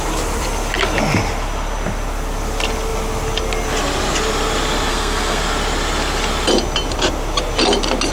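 A 50-ton rotator tow truck's engine running steadily, with metal clinks and clanks of hooks, shackles and wire rope being handled, about half a second in and more often over the last three seconds.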